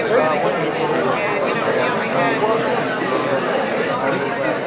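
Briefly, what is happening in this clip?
Many people talking at once in small groups in a large room: a steady babble of overlapping conversation, with no one voice standing out.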